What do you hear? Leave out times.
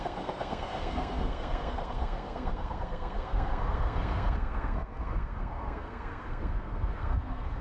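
A diesel multiple unit approaching and running past.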